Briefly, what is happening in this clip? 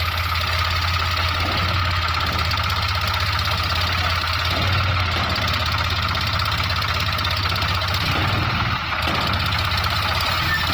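Sonalika tractor's diesel engine running steadily at low speed while it tows a loaded trailer-mounted thresher over field stubble.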